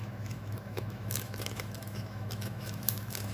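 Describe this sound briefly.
Snap-off utility knife cutting into a parcel's plastic wrapping and tape.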